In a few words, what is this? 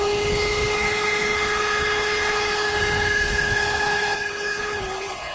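router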